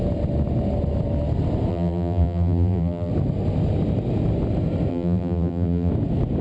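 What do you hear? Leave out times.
Motorcycle engine running at steady cruising speed, with heavy wind rush on the bike-mounted microphone.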